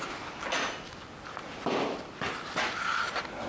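A handful of sharp metal knocks and clunks, the loudest about one and a half seconds in, as the steel track assembly and its parts are shifted and handled on the tractor's axle post.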